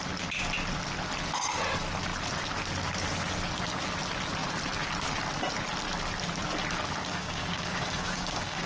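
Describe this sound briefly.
Curry stew simmering in a frying pan, a steady sizzle with small popping bubbles, while a wooden spatula stirs it. There are a few sharp knocks against the pan.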